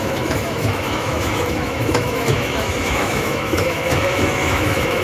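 A carousel running: a steady mechanical rumble with an occasional click.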